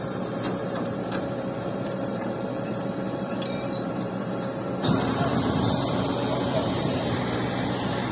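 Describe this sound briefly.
Vehicle engines running steadily, a constant hum with a few faint clicks and knocks.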